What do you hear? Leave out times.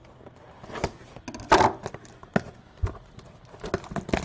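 Hands handling a plastic-wrapped cardboard trading-card box, making irregular knocks and taps with crackling of the plastic wrap.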